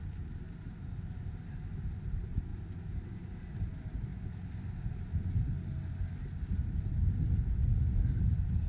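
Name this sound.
outdoor ambience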